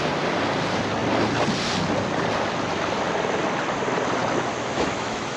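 Water rushing and splashing against the hull of a small boat under way, with wind buffeting the microphone.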